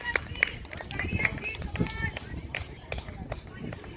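Indistinct voices of players and onlookers talking and calling out, strongest in the first half, with scattered sharp clicks.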